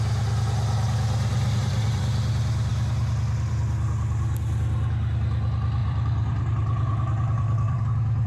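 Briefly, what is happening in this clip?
1978 Ford F100's 302 V8 engine idling steadily.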